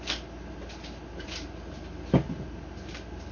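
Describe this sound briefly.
A few scattered knocks and clicks of things being handled.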